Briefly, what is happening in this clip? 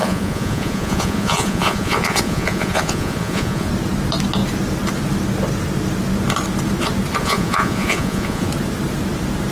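Small metal tool scraping and prying pressed eyeshadow out of a plastic palette, giving irregular sharp clicks and taps as the powder cakes crack and crumble into a glass dish.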